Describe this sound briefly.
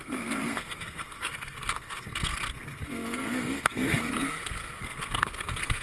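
Enduro motorcycle engine being ridden hard, its pitch rising and falling over and over as the throttle opens and closes, with frequent short knocks from the bike over the rough dirt track.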